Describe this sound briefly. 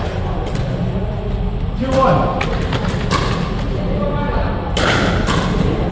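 Pickleball play: sharp pops of paddles striking the hollow plastic ball and the ball bouncing on a hard gym floor, coming at irregular intervals throughout, echoing in a large gymnasium, over background chatter.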